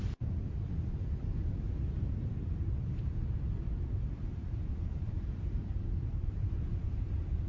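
Steady low rumble with no clear tone, cut off for an instant about half a second in.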